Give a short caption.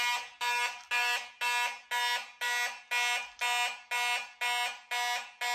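Simplex mechanical fire alarm horns sounding in alarm in a fast, even pulse, set off by a pulled pull station.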